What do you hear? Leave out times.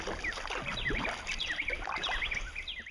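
Kayak paddles dipping and splashing in river water in irregular strokes over a low rumble.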